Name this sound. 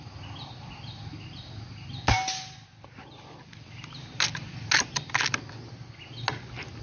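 air rifle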